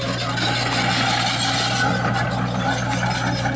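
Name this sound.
excavator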